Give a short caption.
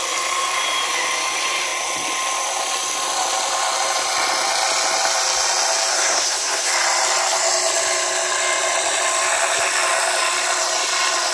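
Small electric motor and gearing of an H0f narrow-gauge model locomotive running, a steady high whine with a gear buzz that wavers a little in pitch and level.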